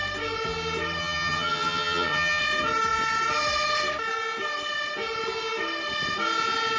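Fire engine's two-tone siren sounding, switching back and forth between a high and a low note about every half second, with the truck's engine running underneath during the first half.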